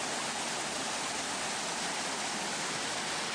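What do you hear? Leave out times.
Small forest waterfall and rocky stream cascading over boulders: a steady, even rush of falling and splashing water.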